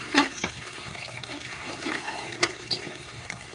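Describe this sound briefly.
Water from a hand pump pouring in a steady stream into a steel bowl of fish pieces, with splashes and knocks as the pieces are rubbed and turned by hand under the stream.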